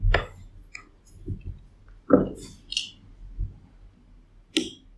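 Plastic Lego bricks clicking and knocking on a tabletop as they are handled and pressed onto a model: about six separate sharp clicks, the loudest about two seconds in.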